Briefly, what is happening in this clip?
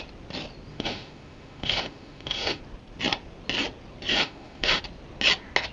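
Thick tomato purée poured into a stainless-steel mesh sieve.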